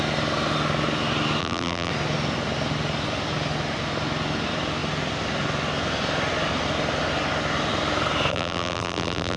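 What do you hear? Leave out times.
Airbus AS350B3 Ecureuil helicopter approaching, its three-blade main rotor and single turboshaft engine running steadily.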